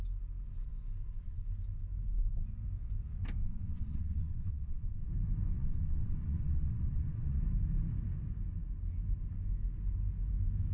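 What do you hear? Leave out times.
Car being driven on the road, heard from inside the cabin: a steady low rumble of road and engine noise.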